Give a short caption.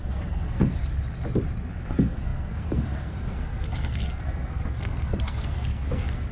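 Water lapping against the hull of a fishing kayak, with irregular short slaps over a steady low rumble.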